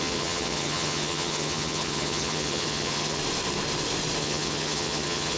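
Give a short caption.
Chow mein noodles and broccoli frying in a hot wok: a steady, even sizzle with no separate clatters or stirs.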